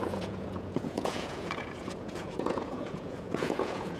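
Clay-court tennis rally heard from court level: a series of sharp pops of the ball off the racquet strings and bouncing on the clay, about seven in all, irregularly spaced over a steady low background.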